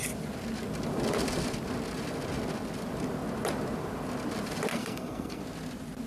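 Steady rain falling in a thunderstorm, an even hiss over a low steady hum, with three sharp taps close to the microphone about a second and a half, three and a half and five seconds in.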